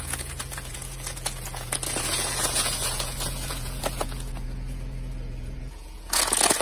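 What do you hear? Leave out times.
Things being crushed under a car's tyre: three spells of crackling and crumpling, the last ending in one sharp loud pop, over a low steady hum.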